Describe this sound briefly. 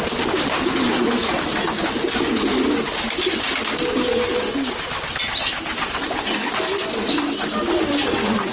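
A flock of racing pigeons cooing, many overlapping coos without a break, with scattered sharp clicks among them.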